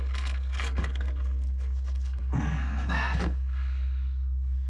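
Light metallic clicks and scrapes from a Vespa PX200 clutch pack being pressed down by hand and its locking ring worked into the clutch basket. A short, louder rushing noise comes about halfway through.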